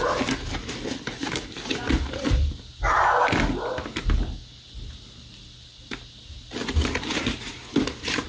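Rustling, crinkling and small clicks as the padded liner and snaps of a motorcycle helmet are handled and pulled loose, with a dog barking in the background.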